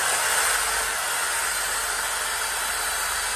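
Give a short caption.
Electric drill spinning a wire brush against a rusty old axe head held in a vise, scouring off the rust.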